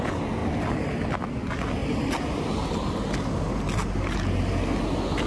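Footsteps at a walking pace, short sharp steps about once or twice a second, over a steady low rumble of road traffic.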